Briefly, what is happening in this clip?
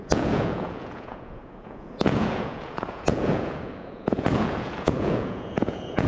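Fireworks and firecrackers going off in a continuous barrage.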